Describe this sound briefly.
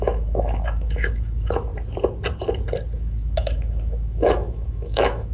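Close-miked chewing of a mouthful of green papaya salad, noodles and sausage.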